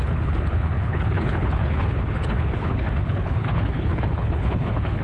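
Vehicle engine running steadily under load with rough-road noise as it drives over an unpaved rocky track, with light rattles throughout.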